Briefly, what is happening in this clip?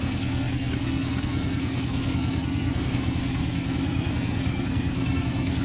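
The sawmill's power unit runs steadily with an even low hum and rapid pulsing, the band saw idling without cutting.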